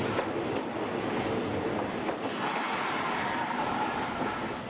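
Hitachi Electric Railway electric train: a steady rumble with a few sharp clicks and a faint whine that swells and fades in the middle.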